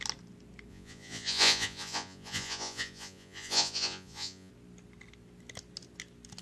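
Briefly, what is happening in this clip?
Dry, crumbly recycled soap made of pressed soap chips crunching and crackling as a metal blade cuts and shaves through it. The crackles come in irregular clusters of crisp clicks as chunks and crumbs break away.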